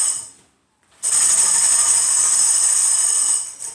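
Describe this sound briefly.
Hand-held dance tambourine (pandero) shaken rapidly, its metal jingles rattling in a sustained roll.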